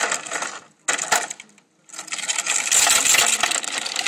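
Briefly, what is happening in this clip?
Plastic toy dump truck pushed over sandy paving stones, its hard plastic wheels and body scraping and rattling on the grit.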